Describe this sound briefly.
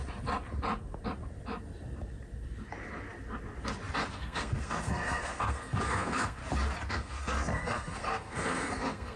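Golden retriever panting during tug-of-war play with a rope toy.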